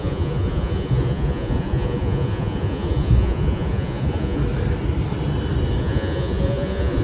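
Class 390 Pendolino electric train running through the station: a steady rumble with a faint whine.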